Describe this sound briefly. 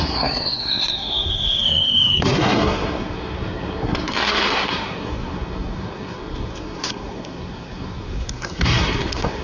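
Aerial fireworks shells bursting.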